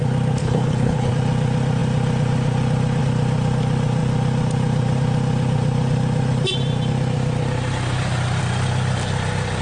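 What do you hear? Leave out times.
Kawasaki Z900RS inline-four on its stock exhaust: a short steady whine with the ignition on.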